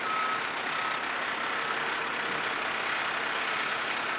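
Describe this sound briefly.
Heavy diesel dump trucks running steadily while their dump bodies are raised.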